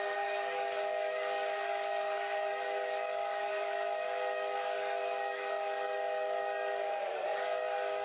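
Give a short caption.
Steam whistle of Cumbres & Toltec K-36 No. 488, a 2-8-2 Mikado locomotive, blown as a tribute in one long unbroken chime chord.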